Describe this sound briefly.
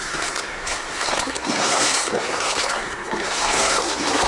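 Shallow water sloshing and splashing around wading legs, with the rattle of loose corn scooped from a plastic tub with a cut-off plastic bottle and tossed into the water as groundbait.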